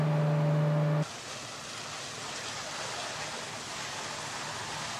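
Steady drone of fire-apparatus engines running, which cuts off abruptly about a second in. A steady rushing hiss of hose streams spraying water follows, with a faint engine hum beneath.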